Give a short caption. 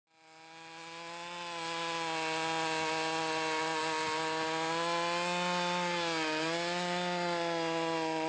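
Husqvarna two-stroke chainsaw with a 28-inch bar bucking logs, running at high revs with its pitch dipping briefly as the chain loads up in the cut.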